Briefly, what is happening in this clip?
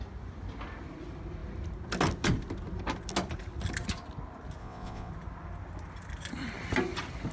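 Car keys jangling, with scattered sharp clicks and knocks and low handling rumbles as someone moves about the driver's seat of a Dodge Super Bee.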